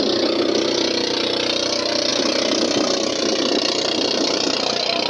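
Small boat engine running steadily at an even speed.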